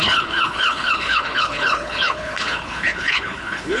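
Gulls calling in a fast run of short, repeated notes, about five a second, that thins out to a few fainter calls after about two seconds.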